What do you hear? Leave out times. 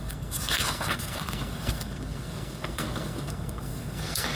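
A few light clicks of plastic LEGO pieces being picked up and handled on a tabletop, scattered through a low steady hum.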